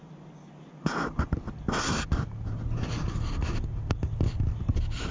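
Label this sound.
handling noise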